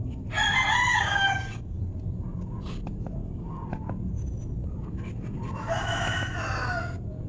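A rooster crowing twice, each crow a little over a second long, one about half a second in and another about five and a half seconds in, over a steady low rumble.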